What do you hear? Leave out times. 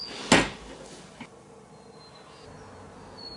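Handling noise of small copper tubing and fittings on a workbench: a run of clicks and knocks.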